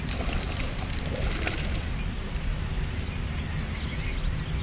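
Low wind rumble on the microphone, with faint scattered clicks from a spinning reel as a hooked bass is played in.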